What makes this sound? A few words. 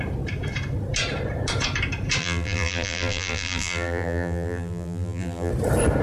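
nut and bolt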